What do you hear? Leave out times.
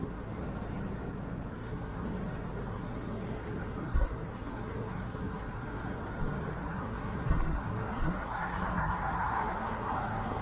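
Car driving at expressway speed, heard from inside the cabin: steady tyre and road noise with a dozen or so short, irregular low thumps.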